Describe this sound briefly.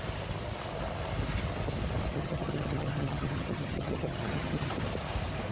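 Wind buffeting the microphone and water rushing and slapping against the hull of a powerboat running through chop, with a steady low engine hum underneath.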